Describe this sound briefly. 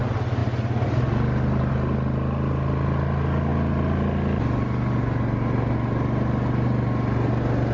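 Quad (ATV) engine running steadily while riding along a muddy, snowy trail.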